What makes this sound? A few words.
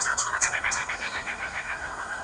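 animal call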